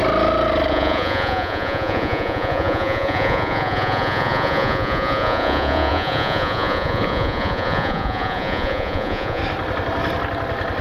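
Yamaha Factor 150's single-cylinder four-stroke engine running steadily on the move, its pitch rising and falling a little.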